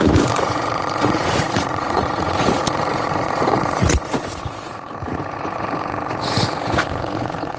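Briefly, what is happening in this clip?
Handling noise on a phone microphone: rubbing and scraping with a few knocks.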